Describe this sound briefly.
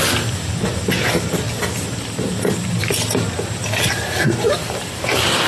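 Nuts being threaded by hand onto stainless steel bolts from under a pickup's bed: sporadic small metallic clicks and scrapes.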